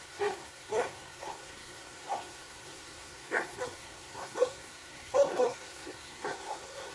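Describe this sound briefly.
About a dozen short animal calls at uneven intervals over the steady hiss of heavy rain.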